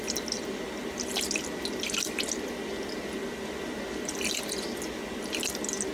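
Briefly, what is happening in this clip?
Water splashing and dripping into a bowl as a face is rinsed with cupped handfuls of water.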